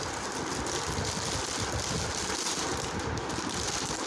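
Shiny plastic gift wrapping crinkling and rustling as it is handled, a continuous crackly rustle.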